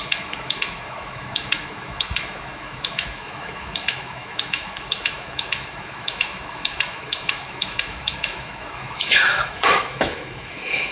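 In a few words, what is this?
push button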